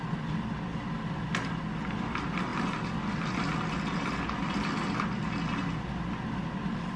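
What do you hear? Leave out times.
Steady low rumble of city traffic.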